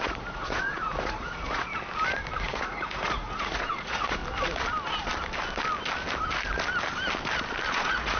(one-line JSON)
{"title": "Riverside Walk by Hammersmith Bridge, London, UK", "date": "2016-08-18 10:53:00", "description": "Walk along the Riverside Path by the River Thames in Hammersmith / Barnes. Sounds of walking, water and other birds, walkers, human conversation, bicycles, light aircraft. Recorded on Zoom H5 with built-in stereo mics.", "latitude": "51.49", "longitude": "-0.23", "altitude": "6", "timezone": "GMT+1"}